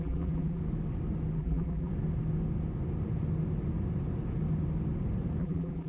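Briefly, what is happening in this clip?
Steady low drone inside the cabin of an Airbus A320 standing still on the ground at night, with its engines idling and air conditioning running. The hum holds even throughout, with no rise in pitch or level.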